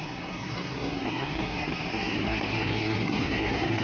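Stihl MS 660 chainsaw's large two-stroke engine idling steadily, growing slightly louder.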